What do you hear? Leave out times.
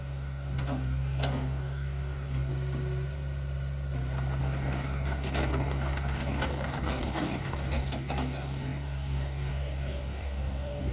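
Hitachi compact excavator's diesel engine running steadily.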